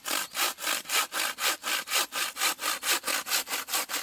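Fast hand sawing through a wooden stick with a homemade bow saw: a roughly 50 cm bow-saw blade tensioned in a bent fresh beech branch, going back and forth at about four to five strokes a second. The sawing stops suddenly near the end.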